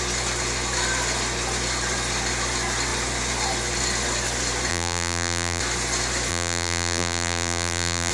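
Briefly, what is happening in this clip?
Aquarium filter and water circulation running steadily: a continuous watery rush with a low hum underneath.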